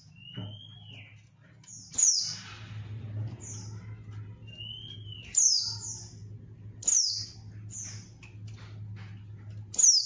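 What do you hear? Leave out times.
Female white-eye (pleci) calling.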